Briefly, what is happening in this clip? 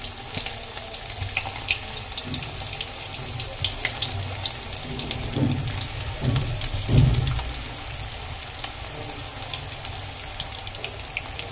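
Cauliflower-and-gram-flour koftas deep-frying in hot oil in a kadhai: a steady sizzle with many small crackles and pops.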